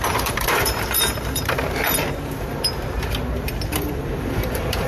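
Clear plastic packaging crinkling and metal gas-burner caps clinking together as they are handled and lifted out of a plastic tray, in a series of irregular sharp rattles.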